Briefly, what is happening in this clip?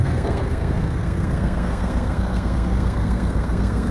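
Volvo tipper lorry's diesel engine running steadily.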